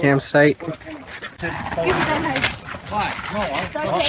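People talking: a man's voice briefly at the start, then quieter voices in the background.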